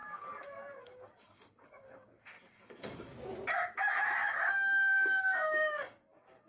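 Rooster crowing once, a loud drawn-out call of about two seconds that drops in pitch at the end, with hens clucking softly at the start and a brief rustle just before the crow.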